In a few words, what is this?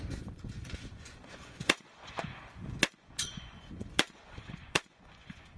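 rifle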